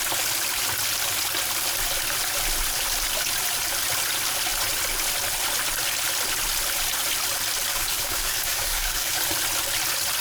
Yùshǐ Road, Wugu District, New Taipei City - Water
3 July 2012, ~17:00